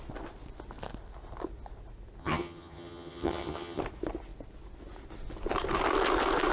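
Small cardboard game box handled by a hand puppet's cloth hands as it fails to get the lid open: scattered soft taps and scrapes on the cardboard, then a louder scraping rustle lasting about a second and a half, around five and a half seconds in.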